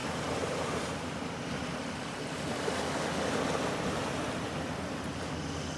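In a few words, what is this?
water waves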